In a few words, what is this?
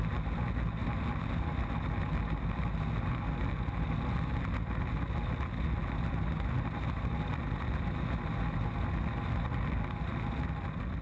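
boat engine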